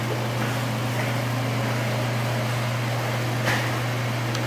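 A steady low hum with an even hiss behind it, like a room's ventilation or appliance running. A faint click comes about three and a half seconds in.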